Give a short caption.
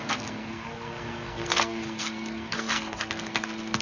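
Floorball stick hitting a plastic floorball: scattered sharp clacks as the ball is popped up off the blade and taken back down, over a steady hum.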